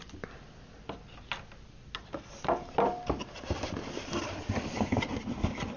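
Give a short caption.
Packaging being handled: a plastic bag crinkling and rustling, with scattered knocks as a cardboard box and cables are moved and set down on a table.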